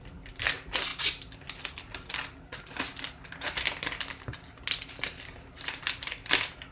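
Foil trading-card pouch crinkling and crackling in irregular bursts as it is handled and cut open.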